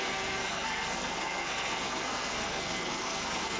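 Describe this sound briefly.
Coast Guard HH-65 Dolphin twin-turbine helicopter hovering close by: loud, steady rotor and engine noise with a high whine over it.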